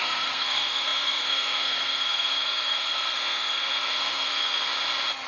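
Corded electric drill switched on, spinning up quickly to a steady high whine at full speed, then switched off and winding down near the end.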